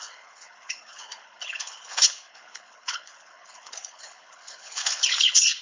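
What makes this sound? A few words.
bird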